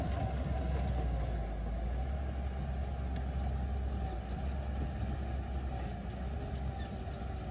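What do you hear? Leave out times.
A bulldozer's diesel engine running steadily under work, with a few sharp clicks now and then.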